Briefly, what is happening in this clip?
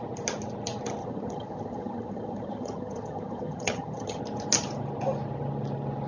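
Small clicks and scrapes of metal scissor tips prying eyeshadow pans out of a plastic palette, the glue under them softened so the pans lift. The clicks are scattered and light.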